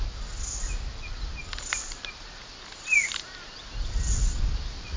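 Outdoor ambience: an insect's high-pitched buzz repeating about every second, with a few short bird chirps and a brief falling bird call about three seconds in. A low rumble comes near the start and again about four seconds in, and a couple of light clicks come about two seconds in.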